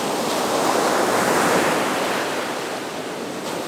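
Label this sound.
ocean waves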